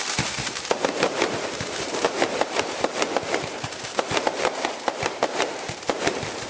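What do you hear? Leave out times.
Display fireworks cake firing shot after shot.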